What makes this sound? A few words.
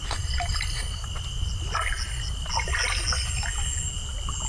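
stream water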